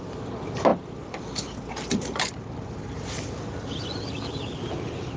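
Fishing boat's engine running with wind, a steady low rumble. A few sharp clicks and knocks come through in the first half or so.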